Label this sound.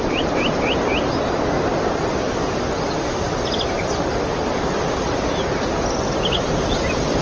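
wind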